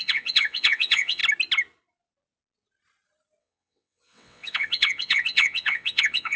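Yellow-vented bulbul (trucukan) giving its 'riwik' call. It comes as two bursts of quick, rising, repeated notes, each about two seconds long, with a pause of a little over two seconds between them.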